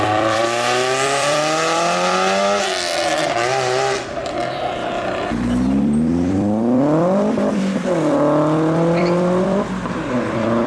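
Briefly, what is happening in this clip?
Modified car engines accelerating hard, revving up and dropping back several times as the cars pull away, the pitch climbing through each rev and falling at each shift or lift.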